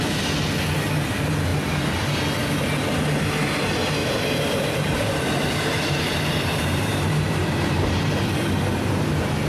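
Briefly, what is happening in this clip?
Double-stack intermodal freight train passing close by: a steady rumble and clatter of the well cars' wheels on the rails.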